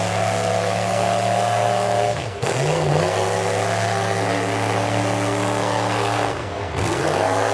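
Engine of a lifted full-size Chevy SUV mud truck held at high, steady revs as it churns through a mud pit. Twice, about a third of the way in and again near the end, the revs dip briefly and climb back up.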